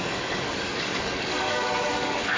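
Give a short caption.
Freight train of open-top coal cars rolling past, a steady rush of steel wheels on rail.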